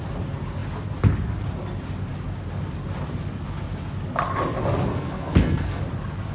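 Bowling alley sounds over the steady rumble of the hall: a heavy thud about half a second in, then a louder clattering crash with a brief ring around the middle, and another heavy knock a second later, the sounds of bowling balls hitting the lanes and pins being struck.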